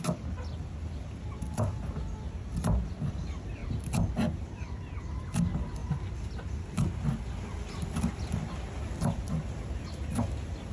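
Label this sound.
knife chopping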